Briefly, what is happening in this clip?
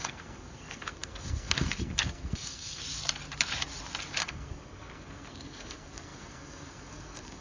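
Aerosol spray paint cans spraying: short hissing bursts early on.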